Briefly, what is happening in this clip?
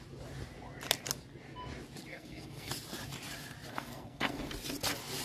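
Loose paper sheets handled on a shelf, rustling in irregular bursts.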